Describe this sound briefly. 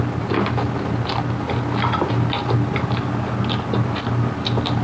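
Close-miked chewing of crunchy broasted chicken and fries.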